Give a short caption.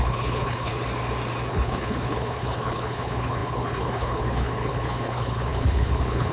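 Steady mechanical hum and whir from a motorised sound installation, with a constant low drone and a faint steady tone.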